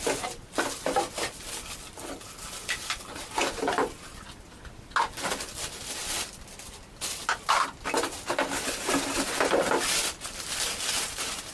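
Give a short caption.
A cardboard box being opened and plastic-wrapped vacuum cleaner parts pulled out of its cardboard insert: irregular crinkling of plastic bags and scraping and flapping of cardboard.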